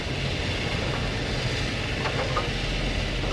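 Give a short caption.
Heavy excavator demolishing a concrete wall.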